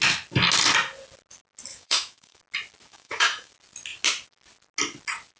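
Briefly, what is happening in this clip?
Plastic K'nex rods and connectors clicking and clattering as they are handled and snapped together, in irregular sharp clicks.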